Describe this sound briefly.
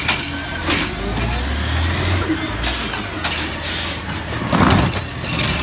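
Automated side-loader garbage truck running, its hydraulic arm whining as it holds and shakes a wheeled cart upside down over the hopper. Several sudden loud bangs and hisses of air break through the steady engine hum.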